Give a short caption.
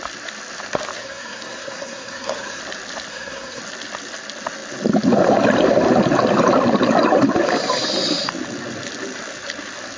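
Scuba diver breathing through a regulator underwater.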